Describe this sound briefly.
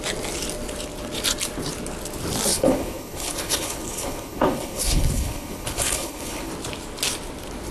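Boning knife cutting through raw beef and muscle being pulled and torn away from a beef round, with scattered short clicks and a few low thumps.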